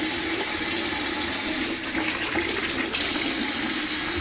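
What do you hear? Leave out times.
Water running steadily from a bathroom tap into a sink.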